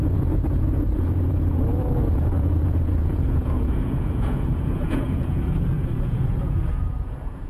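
Car driving: a steady, loud low rumble of engine and road noise that eases off near the end.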